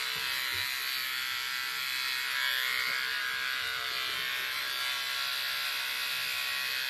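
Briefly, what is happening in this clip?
Corded electric hair clippers with a guard comb attached, running steadily as they cut through hair on top of the head, their pitch wavering slightly now and then.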